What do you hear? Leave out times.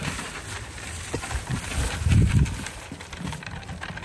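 Young Nigerian dwarf goats feeding at plastic feed pans.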